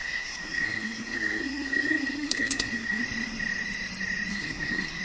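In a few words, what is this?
cricket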